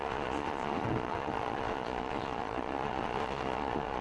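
Passenger train running, heard from inside the carriage: a steady rumble of rail noise with a constant hum.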